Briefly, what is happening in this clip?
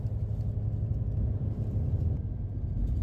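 Highway bus engine and road noise heard from inside the passenger cabin: a steady low rumble.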